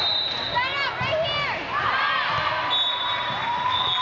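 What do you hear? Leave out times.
Many girls' voices in a gym calling, chanting and cheering over one another, with scattered thumps of the volleyball being bounced and hit.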